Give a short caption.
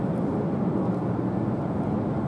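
Steady low background hum of a large indoor hall.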